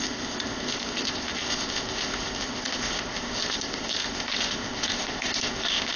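Wax-paper wrapper of a 1981 Topps football card pack crinkling and tearing as it is peeled open by hand, a scatter of sharp crackles that come thicker in the second half.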